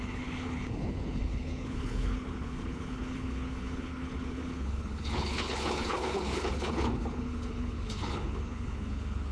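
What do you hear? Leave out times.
JCB crawler excavator's diesel engine running steadily under load as it digs.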